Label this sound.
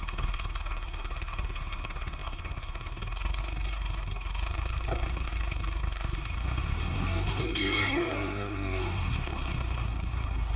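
tractor engine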